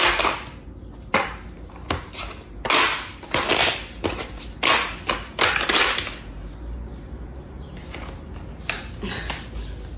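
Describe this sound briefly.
A deck of tarot cards being shuffled by hand.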